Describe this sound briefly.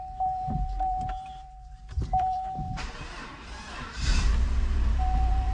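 Dashboard warning chime sounding over and over.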